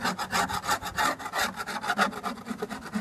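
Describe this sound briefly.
A metal hive tool scraping a wooden beehive inner cover in rapid back-and-forth strokes, clearing off burr comb and wax.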